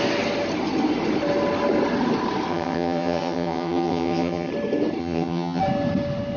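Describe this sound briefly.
INKA-built diesel commuter train passing close.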